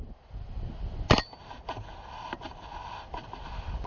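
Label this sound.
gunshot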